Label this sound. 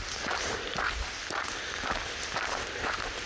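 footsteps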